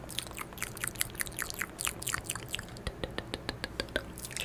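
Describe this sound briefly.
ASMR mouth sounds made right at the microphone: quick, irregular wet clicks and smacks, like chewing and biting.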